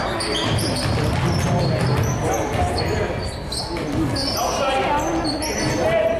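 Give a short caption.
Basketball being dribbled on a hardwood gym floor, with sneakers squeaking and players and spectators calling out, all echoing in the gym.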